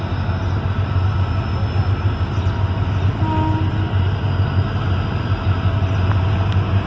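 Steady low rumble of twin WDG4 (EMD GT46MAC) diesel-electric locomotives working a loaded goods train as it departs, heard from a distance with no train in view.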